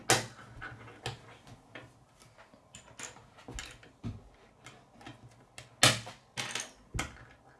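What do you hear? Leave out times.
Plastic K'nex rods and connectors clicking and snapping together, with pieces knocking on a wooden tabletop: an irregular string of sharp clicks with a few louder snaps spread through.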